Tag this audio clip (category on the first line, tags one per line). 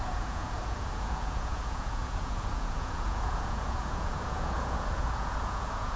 Soundscapes > Nature
nature
alice-holt-forest
meadow
soundscape
field-recording
raspberry-pi
natural-soundscape
phenological-recording